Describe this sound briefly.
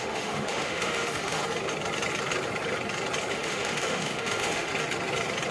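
Drill press running as a large bit bores can-sized holes through a wooden board.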